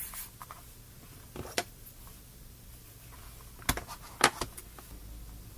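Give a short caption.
Desk handling sounds: a few sharp taps and knocks, with a papery rustle as a page of a spiral notebook is turned. A low steady hum runs underneath.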